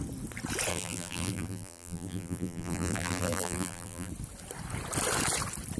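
Water splashing and sloshing as a bamboo polo fish trap is plunged into shallow, weedy water by a wader, three splashes about two seconds apart.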